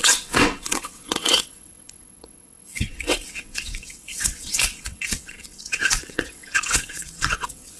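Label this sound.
slime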